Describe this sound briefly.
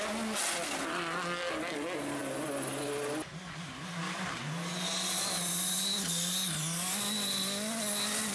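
Rally cars driven flat out on gravel, engines revving up and dropping again and again through gear changes, one car after another.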